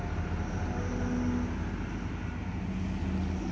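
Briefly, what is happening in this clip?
CAT hydraulic excavator's diesel engine running steadily under load as it digs soil.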